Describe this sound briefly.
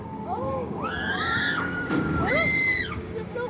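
Shrieks and yells from riders on a thrill ride, in two clusters.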